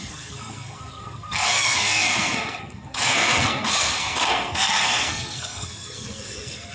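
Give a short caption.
Rasping, ratchet-like metal sounds in four bursts, some with a falling whine, as a hand-worked mechanism on a lightweight steel truss roof frame is operated.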